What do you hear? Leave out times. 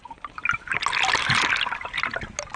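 Water bubbling and sloshing picked up by an underwater camera, with scattered small clicks.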